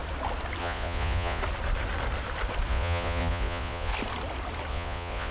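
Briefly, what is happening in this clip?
Shallow rocky creek running steadily, with water swishing in a plastic gold pan as it is worked. A few sharp clicks stand out.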